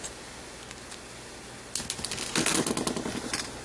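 Plastic modeling cutters snipping the plastic of a Rubik's cube corner piece: one sharp snap about two seconds in, then a quick run of smaller clicks.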